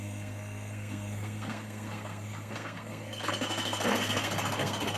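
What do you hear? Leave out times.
Excavator-mounted hydraulic rock breaker on a Tata Hitachi excavator, hammering quarry rock in repeated spells of rapid blows.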